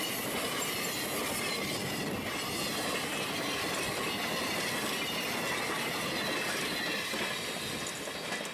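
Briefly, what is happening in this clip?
A container freight train hauled by an EF510 electric locomotive passing at high speed.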